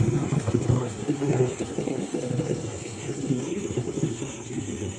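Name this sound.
thunder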